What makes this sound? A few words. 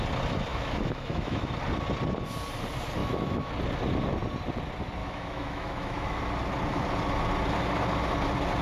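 concrete truck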